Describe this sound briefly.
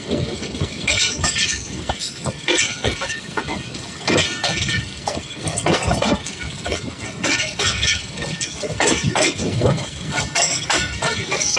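Moving passenger train clattering: irregular sharp metallic knocks, clinks and rattles.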